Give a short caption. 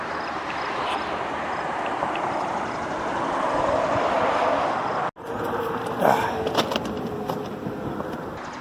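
Outdoor road-traffic noise.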